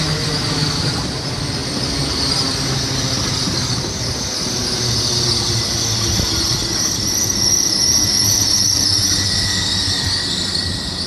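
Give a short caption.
LNER Azuma high-speed train running slowly into a station platform.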